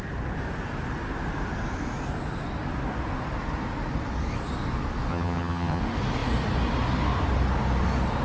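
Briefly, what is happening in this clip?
Road traffic passing.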